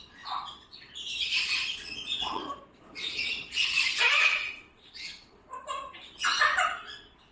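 Pet parrots, a blue-and-gold macaw and a white cockatoo, giving a run of harsh squawks, the loudest about three and a half to four and a half seconds in.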